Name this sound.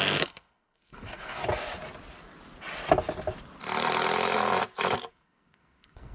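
impact driver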